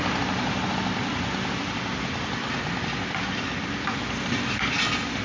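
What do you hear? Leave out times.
Sumitomo SH240 log loader's diesel engine running steadily under hydraulic load.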